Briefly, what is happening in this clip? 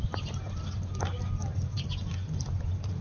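Rabbits chewing leafy greens and stems: faint, quick crunching and clicking, over a steady low hum.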